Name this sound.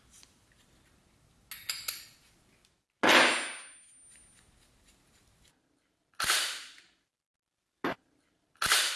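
spray can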